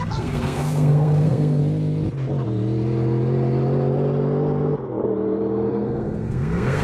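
Turbocharged 1UZ-FE V8 of a Lexus LS400 drift car pulling hard under full load. The engine note breaks twice, at about two and four and a half seconds in, as it shifts up, then climbs again near the end.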